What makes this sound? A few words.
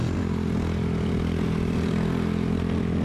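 motorcycle engine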